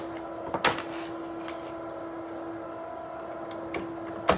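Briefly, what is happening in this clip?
A steady electrical hum with a few light clicks and taps scattered through it.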